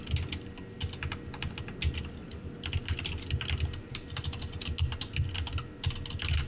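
Typing on a computer keyboard: a quick, irregular run of key clicks, each with a low thud.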